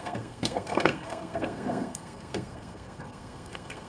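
A few separate light clicks and taps from handling at an electric sewing machine, just after it stops stitching. They come thickest in the first second and then thin out.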